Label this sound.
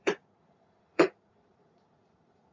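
click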